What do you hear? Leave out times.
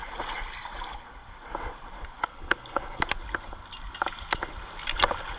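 River water rushing steadily.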